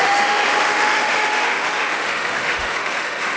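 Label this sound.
applause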